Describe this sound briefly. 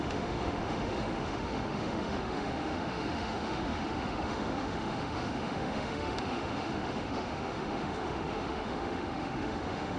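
CSX freight cars' steel wheels rolling on the rails: a steady rumble with rhythmic clickety-clack over the rail joints, fading slowly as the train draws away.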